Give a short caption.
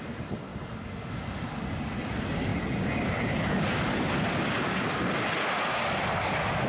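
Jet engines of an Airbus A320neo (CFM LEAP-1A) on its landing roll.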